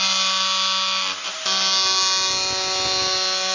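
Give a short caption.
Arbortech Power Chisel, a reciprocating chisel attachment driven by an angle grinder, running and paring wood away. Its steady motor hum comes in several stretches and changes briefly between them as the blade cuts.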